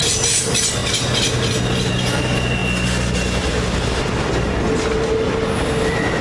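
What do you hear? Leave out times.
Freight cars of a Norfolk Southern intermodal train carrying truck trailers roll past on curved track, with a steady rumble of wheels on rail. Wheel flanges give off high-pitched squeals that come and go.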